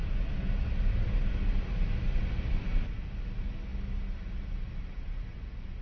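A steady deep rumbling noise, heaviest in the low end, that eases off slowly from about three seconds in.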